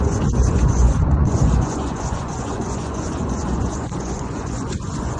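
Night insects trilling steadily in a high, even chorus over a broad hiss, with a low rumble on the microphone that eases off about one and a half seconds in.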